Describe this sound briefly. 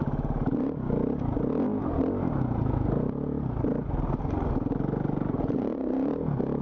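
KTM enduro motorcycle engine revving up and down with the throttle as the bike is ridden over rough dirt trail, with the bike clattering and rattling over the bumps.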